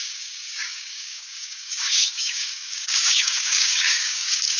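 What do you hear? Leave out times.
Rustling and crackling of a large heap of freshly cut green fodder plants as it is pressed down and bound with rope by hand.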